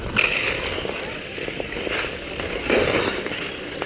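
Ice skate blades scraping and gliding over snow-covered ice, in several separate strokes.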